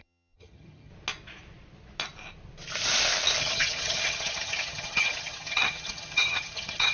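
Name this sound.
frying onions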